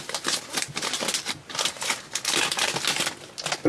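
Trading cards being slid out of an opened pack and handled, a run of light, irregular clicks and rustles of card stock, busiest a little past the middle.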